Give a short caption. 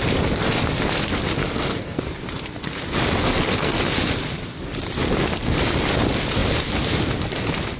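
A strong windstorm buffeting a small camping tent.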